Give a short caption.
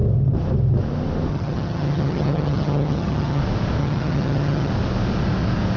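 Monster truck engine running hard as the truck drives, heard from a GoPro mounted on the truck's side beside the front wheel, with heavy wind noise on the microphone. Loud and steady throughout.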